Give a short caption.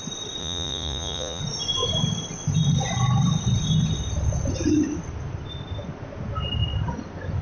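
Felt-tip marker squeaking on a whiteboard as words are written.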